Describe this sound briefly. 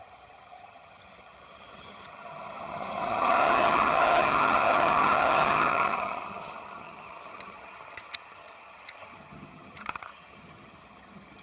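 Luas light-rail tram passing close by.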